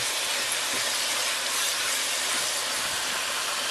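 Thick tomato-and-yogurt curry masala sizzling steadily in a nonstick wok as it is fried and stirred with a silicone spatula.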